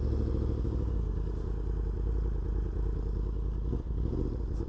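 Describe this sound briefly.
Yamaha YZF-R1M's crossplane inline-four through an Akrapovic full exhaust system, heard from the rider's seat while riding in traffic. The revs rise and fall several times as the bike pulls away and slows.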